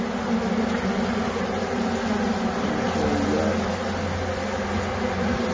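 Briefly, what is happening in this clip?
Many honeybees buzzing around an opened hive in a roof: a steady, unbroken hum.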